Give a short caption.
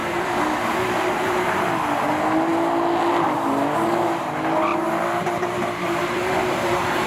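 A drifting car: the engine revs hard, its pitch rising and falling as the throttle is worked, over the screech of sliding, spinning tyres.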